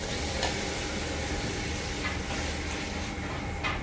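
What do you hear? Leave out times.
Metal spoon stirring and scraping a thick soybean-paste and chili seasoning in a pan, with a few light clicks of the spoon against the pan. Under it the paste sizzles faintly as it is lightly fried over low heat.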